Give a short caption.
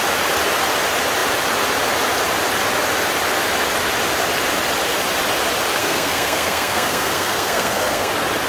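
Steady rush of falling and flowing water from Burney Falls and the river below it, an even noise with no breaks.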